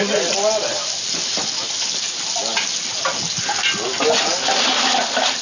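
Steady sizzling hiss of food frying in a pan, with a few faint clicks and voices talking faintly in the background.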